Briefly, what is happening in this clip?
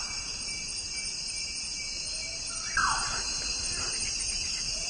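Nature ambience: a steady high-pitched insect chorus.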